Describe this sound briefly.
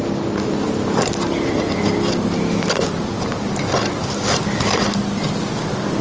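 Fingers digging in loose soil close to the microphone: a few sharp clicks and scrapes scattered through, over a steady low hum.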